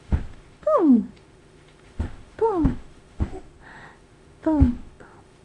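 A baby making three short squealing vocal sounds that fall in pitch, about a half, two and a half and four and a half seconds in. Between and under them come a few soft thumps.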